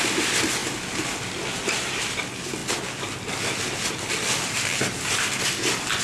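Close-miked chewing of tacos: small wet mouth clicks and smacks, with a sharper one just after the start, and a paper napkin rustling as hands are wiped.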